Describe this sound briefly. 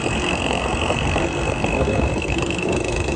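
A bike's motor running as it is ridden.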